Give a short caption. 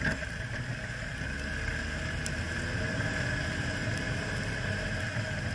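Driving noise of a Jeep Wrangler JKU Rubicon on pavement, picked up under the front axle.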